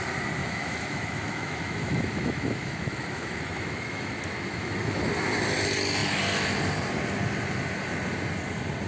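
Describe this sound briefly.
Wind rushing and buffeting over the microphone of a phone carried on a moving bicycle, over steady road and traffic noise.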